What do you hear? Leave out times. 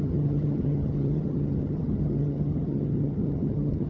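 Ocean surf breaking on a sandy beach, heard as a steady deep rumble with little rise and fall.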